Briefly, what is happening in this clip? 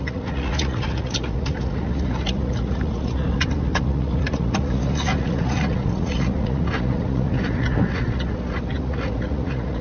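Steady low hum of a parked car's idling engine and cabin fan, heard from inside the car. Over it come many small sharp clicks and crinkles of paper food wrappers being handled, and of eating with the fingers.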